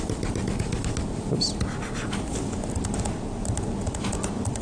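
Quick runs of light clicks and taps at a computer: one run of about a second just after the start, and a longer one in the second half.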